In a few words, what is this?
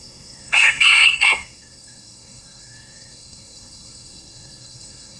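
chicken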